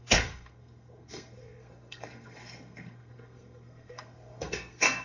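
Close-up eating sounds as a boiled baby potato is bitten and chewed: a loud sharp click shortly after the start and another near the end, with softer clicks between.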